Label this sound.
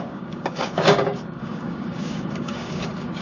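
grill grate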